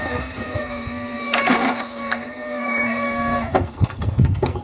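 Electric motor of a homemade Griswold-style crossing gate mechanism running with a steady whine as the gate arm comes down, cutting off suddenly near the end. A knock comes partway through, and scattered clicks and rumble follow the stop.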